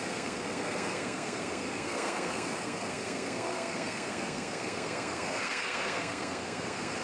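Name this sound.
fire extinguishing spray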